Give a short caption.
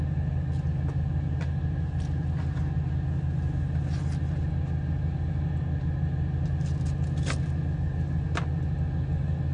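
A steady low rumble runs throughout, with faint scattered clicks of a kitchen knife cutting pineapple on a plastic cutting board.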